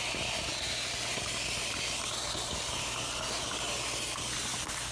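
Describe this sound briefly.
Steam iron hissing as it puffs steam over a pinned cotton-thread crochet doily to block it, the steam loosening the fibres so the piece relaxes into shape. The hiss is steady.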